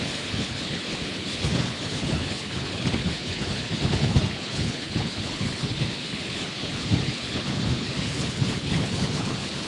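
Strong wind buffeting the microphone, irregular low rumbling gusts over a steady hiss.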